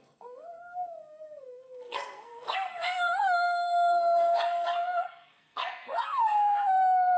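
Jack Russell terrier howling in long drawn-out notes: a softer, falling howl first, then louder held howls, a brief pause a little past the middle, and another long howl that rises then settles to a steady pitch.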